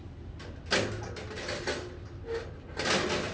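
Stainless-steel extractor filter grills knocking and clattering against each other and a dish rack a few times, the loudest about half a second in and again near the end, over a steady low hum.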